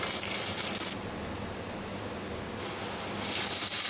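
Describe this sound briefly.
Fish cutlet patties sizzling and crackling in hot oil on a skillet, with many small pops.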